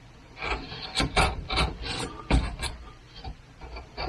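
A hand carving tool cutting into cottonwood bark in a quick run of short, irregular scraping strokes, the sharpest one about two and a half seconds in.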